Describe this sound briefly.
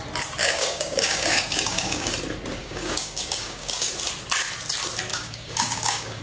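Crisp pani puri shells cracking again and again as fingers break them open and mouths crunch them, with light clinks against steel plates.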